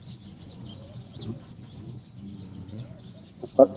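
Small birds chirping over and over in high, quick calls, with a faint murmur of voices underneath; a man's voice cuts in briefly near the end.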